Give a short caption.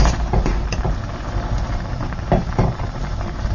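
A metal ladle knocking against a stainless steel cooking pot a few times.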